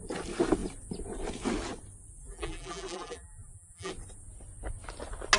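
Intermittent scraping and rustling of a metal detector's search coil and hands working dry, crumbly dirt, with a sharp click near the end.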